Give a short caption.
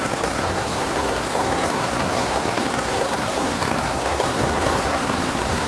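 Heavy rain falling steadily, a dense, even hiss of drops spattering on a wet surface.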